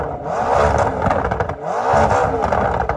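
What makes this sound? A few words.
car exhaust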